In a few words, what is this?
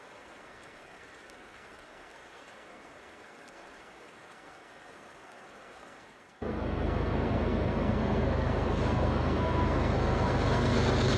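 diesel locomotive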